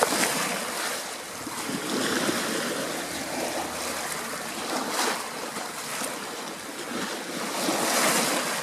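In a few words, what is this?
sea waves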